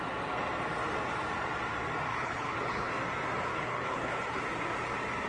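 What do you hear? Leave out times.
A steady, even din of model trains running on the show's layouts, mixed with the general noise of a large hall.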